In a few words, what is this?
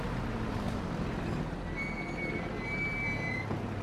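vehicle engine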